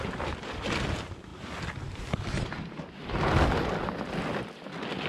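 Nylon fabric of a Quechua 2 Seconds pop-up tent rustling and swishing as its red pull tags are drawn to fold it, with the loudest rush of rustling about three and a half seconds in.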